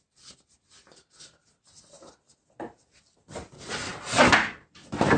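Oil filler cap being twisted off a Toyota Camry's valve cover: faint plastic clicks and rubs, followed by two louder scraping rubs about three and a half and five seconds in.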